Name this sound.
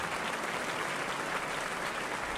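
applause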